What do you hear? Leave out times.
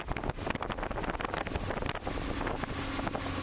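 Kawasaki KLX250S single-cylinder four-stroke engine running under way, heard from on the bike, its pitch shifting a few times as the throttle and gears change.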